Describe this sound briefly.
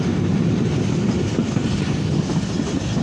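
Passenger train running along the track, heard from inside a coach: a steady, loud rumble and rattle of the wheels on the rails.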